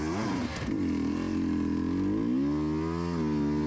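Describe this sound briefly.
Dirt bike engine running under throttle, its revs rising and falling repeatedly.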